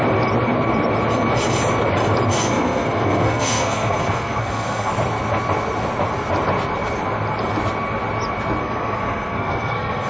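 Seibu New 2000 series chopper-controlled electric train running at speed, heard from inside the car: a steady rumble of wheels on rail with scattered clicks over the rail joints and a steady thin high tone. It grows gradually quieter over the first half.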